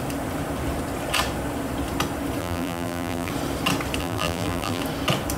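Cold food starting to heat in a pan on the stove: faint scattered ticks and crackles about a second apart, then a steady sizzle coming up near the end.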